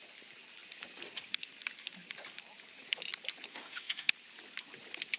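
Irregular patter of light, sharp taps, thicker in places: raindrops striking a nylon rain-jacket hood close to the microphone.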